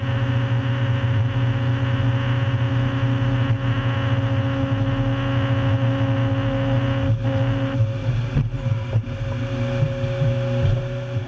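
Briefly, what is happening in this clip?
Tracked 400-plus-horsepower stump-destroyer machine running steadily under load, heard from inside its cab: a deep engine drone with a steady whine over it as the rotary head bores through a stump.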